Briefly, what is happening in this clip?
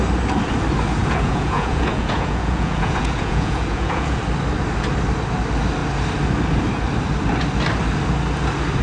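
Several Caterpillar hydraulic excavators working together, their diesel engines running steadily, with a handful of sharp metallic clanks from buckets and tracks.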